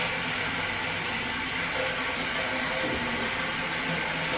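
Water running steadily from a faucet into a sink while hands are washed.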